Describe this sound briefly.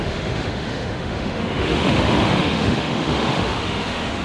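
Ocean surf breaking and washing up a beach, with wind rumbling on the microphone.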